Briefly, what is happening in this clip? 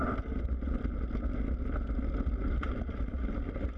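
Continuous rumble and wind buffeting from a camera mounted on a mountain bike's front fork as the front tyre rolls over a dirt and leaf-covered forest trail, with frequent small clicks and knocks from the bike and the ground.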